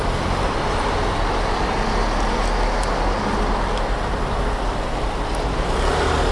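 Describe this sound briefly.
Street traffic: a steady rumble of truck and car engines passing close by.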